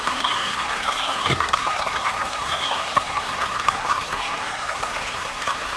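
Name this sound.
stream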